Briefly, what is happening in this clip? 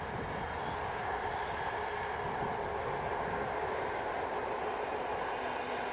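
ER2K direct-current electric multiple unit running along the track as it approaches, a steady train noise throughout.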